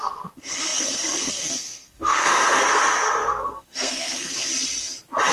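A woman breathing slowly and deeply, faint, in and out: about five breaths of roughly a second and a half each, alternating softer and stronger, with short pauses between.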